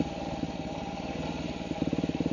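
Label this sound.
motorcycle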